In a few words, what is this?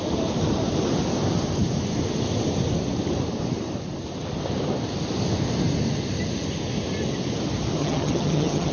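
ocean waves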